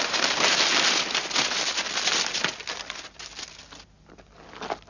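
Paper files and documents tumbling down a deep shaft: a dense rush of rustling, crinkling paper that fades out after about three and a half seconds, leaving a few faint ticks.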